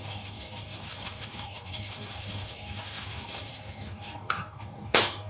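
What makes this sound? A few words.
hiss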